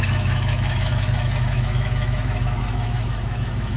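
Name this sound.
car engine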